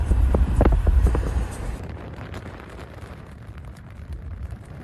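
Car driving on a road, heard from inside: a low road rumble with wind on the microphone. About two seconds in the rumble drops away sharply, leaving a quieter hiss.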